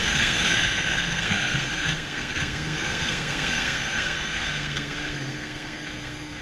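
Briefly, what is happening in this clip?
Arctic Cat snowmobile running along the trail: a steady engine drone under a strong high hiss.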